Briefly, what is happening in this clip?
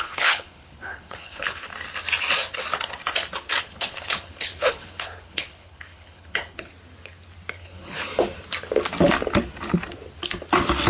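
Small hard objects being handled close to the microphone: an irregular run of sharp clicks and taps.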